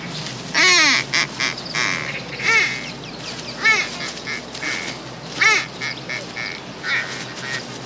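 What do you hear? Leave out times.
Hand-held duck call blown in short, realistic duck quacks, coming in irregular runs with pauses between; a few quacks ring out much louder than the rest.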